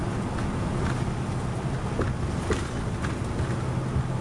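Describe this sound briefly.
Interior of a 2010 NABI 40-SFW transit bus cruising on a highway: the steady low drone of its Cummins ISL9 diesel engine under road and tyre noise.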